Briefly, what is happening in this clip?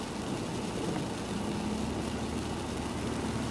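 Car driving on a wet road, heard from inside the cabin: a steady engine hum whose pitch shifts a few times over a constant tyre hiss.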